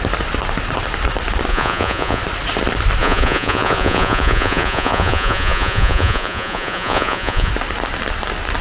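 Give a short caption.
Heavy rain falling steadily, a dense hiss of countless drops striking surfaces close by.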